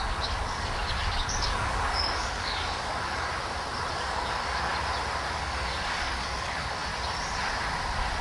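Outdoor ambience: wind rumbling on the microphone over a steady hiss, with a few short high bird chirps about one to two seconds in.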